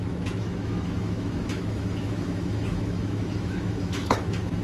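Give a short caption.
Knife and fork clinking and scraping against a china plate while cutting into a plated lobster, a dozen or so scattered light clicks, over a steady low background hum.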